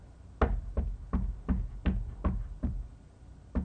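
A wood-mounted rubber stamp tapped down repeatedly onto an ink pad to ink it, giving a row of loud knocks at a steady pace, with one more after a short pause near the end. The knocks sound loud because they are close to the microphone.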